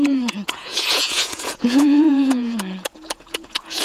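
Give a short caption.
A boy's exaggerated eating noises: two falling, hummed 'mmm' sounds of relish, with breathy sucking sounds between them and many quick wet mouth clicks.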